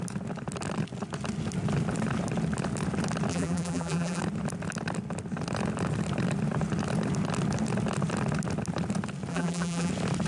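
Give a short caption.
Steady wind and road noise on a bicycle-mounted camera's microphone while riding, a low rumble with a dense crackle of small clicks and rattles throughout.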